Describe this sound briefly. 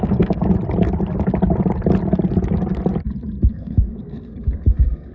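Water sloshing and gurgling around a phone sealed in a waterproof case, picked up by the phone's own microphone through the case as it is moved about in and out of a sink of water.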